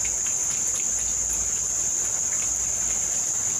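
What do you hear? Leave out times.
Insects chirring in a steady high-pitched drone.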